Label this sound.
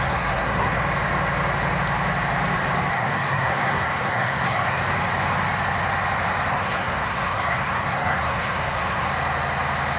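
motorcycle engine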